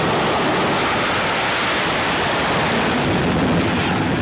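F/A-18 fighter jet engines running at high power during a launch off an aircraft carrier deck: a steady, even roar.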